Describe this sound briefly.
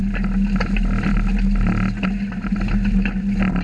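Cyclone no-till manure injector working through corn stalks behind a manure tanker: a steady mechanical drone with the rattle and churn of the coulter blade cutting stalks and soil.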